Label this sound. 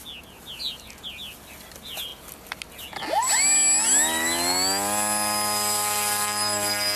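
RC plane motor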